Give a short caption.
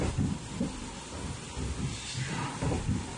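Foldable KN95 mask production line running.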